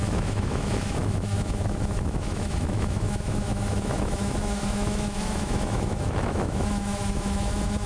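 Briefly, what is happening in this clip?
DJI Phantom 2 quadcopter's four motors and propellers buzzing loudly in flight, heard up close from the camera mounted on it. Propwash buffets the microphone. The motor tones shift in pitch as the drone climbs and comes back down.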